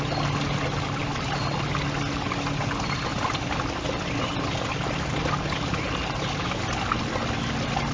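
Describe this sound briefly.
Steady rushing background noise, like flowing water, with a faint low hum that swells and fades a few times.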